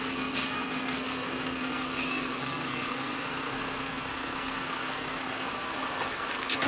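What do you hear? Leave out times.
Heavy truck engine running steadily with a constant drone while the truck manoeuvres.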